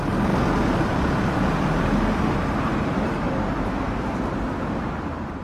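Road traffic at a city intersection: a steady rush of tyre and engine noise from passing vehicles. It begins abruptly and eases off near the end.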